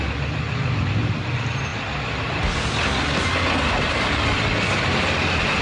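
Off-road truck engine running, with a steady high whine coming in about halfway through.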